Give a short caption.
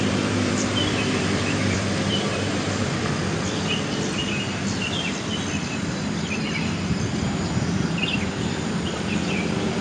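Outdoor ambience of small birds chirping over a steady low hum of distant traffic.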